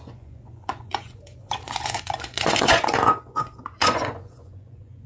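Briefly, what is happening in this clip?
Hook-and-loop fastener pads on toy plastic fruit halves ripping apart as the pieces are pulled open, in three spells of rasping rips.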